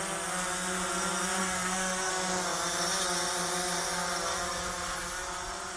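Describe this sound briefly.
DJI Phantom 4 quadcopter's propellers buzzing in flight: a steady whine of several tones that wavers in pitch as the drone holds against gusty wind.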